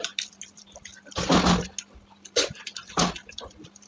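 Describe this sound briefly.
Fingers mixing rice and curry on paper plates: soft squishes and small clicks, with a few louder handling noises.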